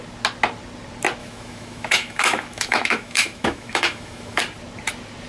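Thin plastic water bottle crinkling and crackling as it is drunk from and handled: a string of irregular sharp clicks, bunched most closely in the middle.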